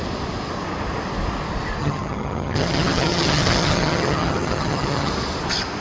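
Ocean surf breaking and washing over jetty rocks below, with wind buffeting the microphone; the rush grows louder about two and a half seconds in.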